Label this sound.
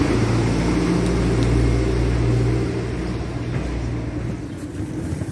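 street ambience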